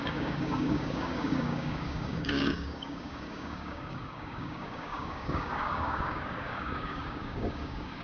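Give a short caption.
Busy road traffic: a nearby vehicle's engine runs with a steady low hum.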